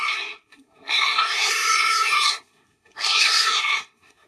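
Goat bleating loudly while held and given an injection: the tail end of one call, then two long calls, the first about a second and a half, the second about a second, each arching slightly up and down in pitch.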